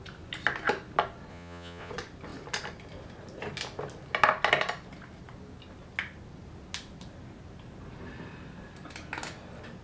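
Cooked crab shell being cracked and pulled apart by hand: irregular sharp cracks and clicks, with shells knocking against the dishes. The loudest run of cracks comes about three to four and a half seconds in.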